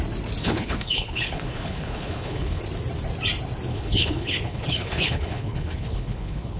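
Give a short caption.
Fantail pigeons flapping their wings in short flurries as they move about on a rooftop floor, with a few brief high chirps in between.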